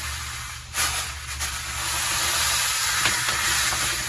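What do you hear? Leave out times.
Eco-Complete aquarium gravel poured from its bag into a filled aquarium: a steady rush of grains sliding out and into the water.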